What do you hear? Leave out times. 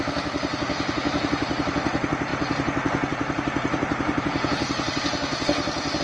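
Engine-driven circular saw running steadily while waru planks are ripped lengthwise through its large blade. The engine's steady running sound carries the whole time, and the noise of the blade in the wood swells and eases for stretches as the boards are fed through.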